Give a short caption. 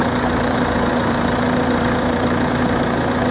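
Car engine idling steadily.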